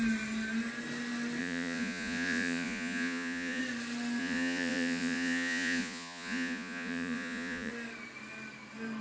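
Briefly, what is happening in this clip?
A small motor running steadily with a high hum whose pitch wavers slightly now and then.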